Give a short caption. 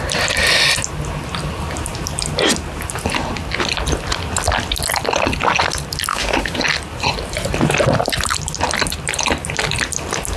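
Close-miked eating of saucy flat rice noodles and cassava noodles in a spicy broth: wet slurping and sticky chewing with many short mouth clicks and smacks.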